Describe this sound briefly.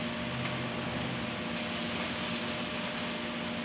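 Arc welding on steel beams.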